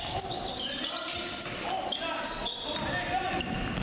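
Live sound of an indoor basketball game: the ball bouncing, short high squeaks from sneakers on the hardwood, and players' voices, echoing in a gym hall.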